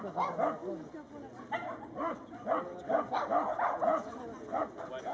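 A dog barking repeatedly in a rapid series of short barks, several a second, through an agility run.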